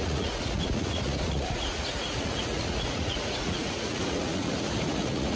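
Steady wash of sea waves and wind, with a run of faint high chirps between about a half and three seconds in.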